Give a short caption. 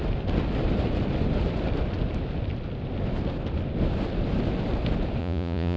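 Wind buffeting a helmet camera's microphone as a mountain bike rolls fast down a loose gravel track, with the crunch and rattle of the tyres and bike on the stones heard as small ticks through a loud rumble.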